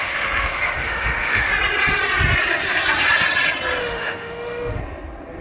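Radio-controlled model airplane passing overhead, its engine and propeller growing loudest about three seconds in, then dropping in pitch and fading as it flies away.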